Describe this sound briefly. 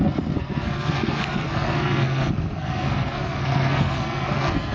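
Claas Medion 340 combine harvester running steadily under load as it cuts wheat, a constant low engine hum with the threshing machinery's noise over it. Wind buffets the microphone throughout.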